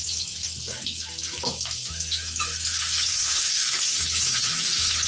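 Sliced onion frying in hot soybean oil with whole cumin seeds in a kadai: a steady crackling sizzle, stirred with a spatula.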